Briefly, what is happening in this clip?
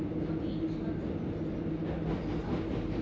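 Seoul Subway Line 1 electric train heard from inside the carriage running through a tunnel: a steady rumble with wheels clattering over the rails.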